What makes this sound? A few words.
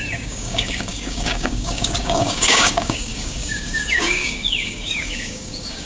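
vegetable mixing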